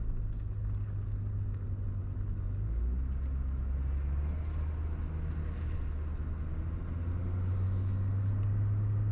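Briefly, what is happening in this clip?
2003 Chevrolet Trailblazer driving on the road, heard from inside the cabin: a steady engine drone with tyre and road noise.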